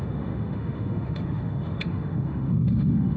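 A steady low rumble of outdoor background noise that swells briefly about two and a half seconds in, with a few faint short clicks above it.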